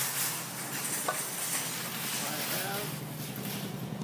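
Steady outdoor background noise: a rustling hiss over a low hum, with one brief sharp click a little over a second in.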